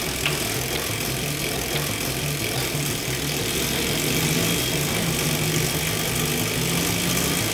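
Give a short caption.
Electric Crazy Cart go-kart driving under its own steering, its electric drive and steering motors giving a steady low hum whose pitch shifts in small steps.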